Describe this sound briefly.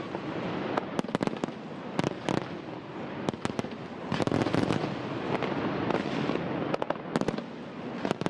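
Aerial fireworks display: a dense, rapid run of bangs and pops from bursting shells over a continuous crackle, with a few short lulls.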